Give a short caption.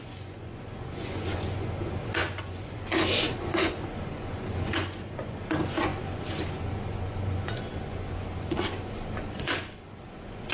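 Small kitchen knife chopping crisp leafy greens on a plastic cutting board.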